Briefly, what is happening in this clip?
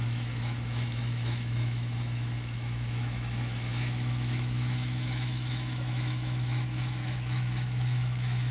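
Tractor engine running steadily, heard from inside the cab.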